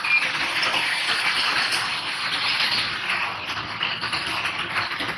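Dense small clattering and scraping as lead plate groups are pushed into the cells of a plastic lead-acid battery case.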